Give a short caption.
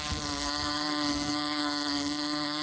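Clanford Clan 0.24 cc model diesel engine running steadily at high speed on a Cox 5x4 propeller, giving a high-pitched buzz.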